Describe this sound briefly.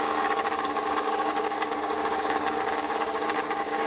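Yamaha YZR-M1 MotoGP bike's crossplane inline-four engine warming up on a rear stand, running steadily at a held idle.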